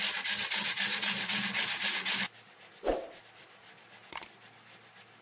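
Peeled raw potato rubbed fast on a stainless steel box grater, about five rasping strokes a second. About two seconds in it goes much quieter, with a single knock.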